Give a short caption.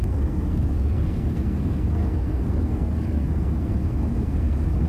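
Loud, steady low rumble of an Airbus A350-900's Rolls-Royce Trent XWB engines at takeoff power, heard from inside the passenger cabin.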